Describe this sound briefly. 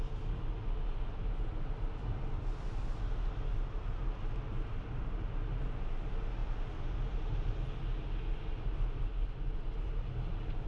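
Steady road noise inside a Tesla electric car's cabin at highway speed on rain-wet pavement: tyres on the wet road with a low rumble and a hiss, and no engine note.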